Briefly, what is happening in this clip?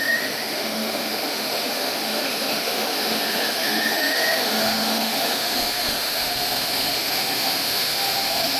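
Thermomix kitchen machine blending steamed vegetables and rice.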